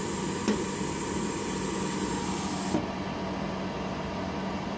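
A few sharp, short clicks from a DADO dental laser welder firing pulses on a molar band weld at a large spot size: two less than a second apart at the start, a fainter one about three seconds in, over a steady machine hum and hiss.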